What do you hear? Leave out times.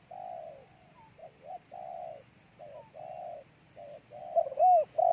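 Spotted dove cooing in short repeated phrases of a few soft, curved coos.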